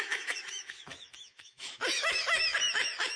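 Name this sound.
laughter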